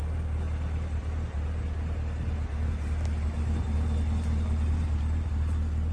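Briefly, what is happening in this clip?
Supercharged 6.2-litre LT4 V8 of a Chevrolet Camaro ZL1 idling with a steady low rumble.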